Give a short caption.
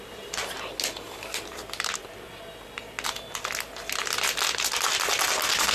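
Candy bar wrapper being opened by hand: scattered light crackles.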